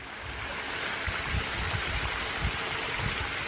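Steady rushing of running water, growing slightly louder, with a few irregular low bumps; it drops off abruptly just before the end.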